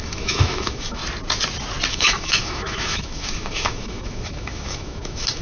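A stack of paper sticky notes being shuffled by hand: soft paper rustling with scattered crisp snaps and flicks as the notes are handled and restacked.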